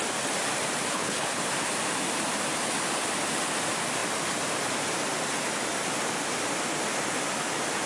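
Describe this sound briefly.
Low, wide river waterfall and rapids: a high volume of water pouring over rock ledges and churning into white water, a loud, steady rush.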